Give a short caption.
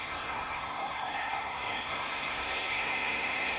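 Handheld blow dryer running continuously, a rush of air with a steady whine, blowing wet acrylic paint across a canvas to spread the colours into petals. The sound swells and dips a little as the dryer is moved over the painting.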